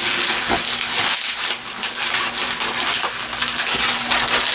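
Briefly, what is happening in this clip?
Latex balloons being twisted and pressed together in the hands, a green 260 modelling balloon and a small water balloon: a continuous rubbing with many small clicks and squeaks.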